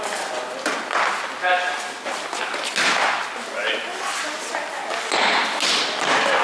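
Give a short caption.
Volleyballs being struck, caught and bouncing on a hard gym floor, giving sharp slaps and thuds at irregular intervals that echo in a large hall. Scattered voices of players talking and calling run under them.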